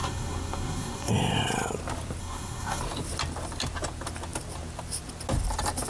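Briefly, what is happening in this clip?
Plastic dashboard trim around a 2013 Ford Taurus instrument cluster being pried and popped loose by hand.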